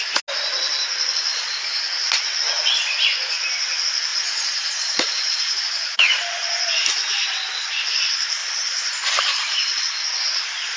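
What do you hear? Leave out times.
Insects chirring steadily at a high pitch.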